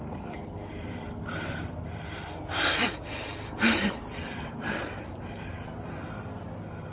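Close-up quiet breathing with two short, sharp breaths or stifled laughs about two and a half and three and a half seconds in, over a steady background drone from a running weed eater (string trimmer).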